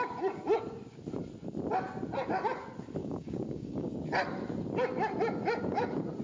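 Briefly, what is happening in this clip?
Dogs barking repeatedly, in runs of several barks with short pauses between the runs.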